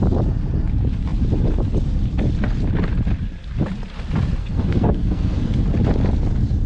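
Wind buffeting the microphone as a mountain bike rides a bumpy dirt trail, with the bike rattling and knocking over the rough ground. Short knocks come at uneven intervals over a steady low rumble.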